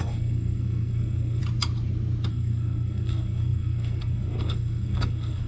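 A steady low mechanical hum with a few faint, light clicks of a small flat-blade screwdriver working at the crumbling rubber stub of an old door bumper stuck in its hole in the sheet-metal door jamb.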